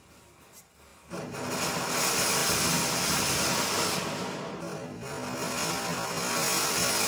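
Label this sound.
firework fountain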